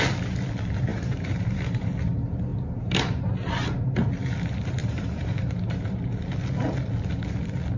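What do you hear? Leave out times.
Wooden flat-pack furniture panels and packing material being handled: scattered scraping, rustling and small clicks.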